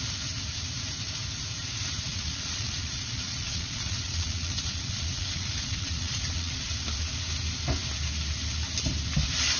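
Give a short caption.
Shredded cabbage, carrot and other vegetables sizzling in hot oil in a stainless steel wok, being stir-fried with a metal spatula that now and then scrapes and clicks against the pan.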